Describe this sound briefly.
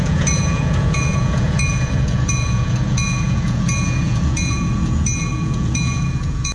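Diesel locomotive engine running steadily as it moves through the yard.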